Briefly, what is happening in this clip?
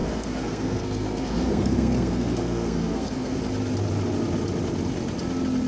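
Small engine of a street go-kart idling while stopped, a steady mechanical chugging close to the microphone.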